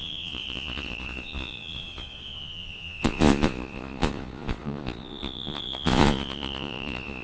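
Fireworks going off: whistling rockets giving three long falling whistles of two to three seconds each, scattered crackling, and loud bangs a little over three seconds in and again about six seconds in.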